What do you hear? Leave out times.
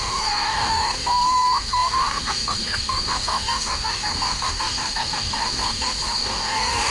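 Red junglefowl crowing several times.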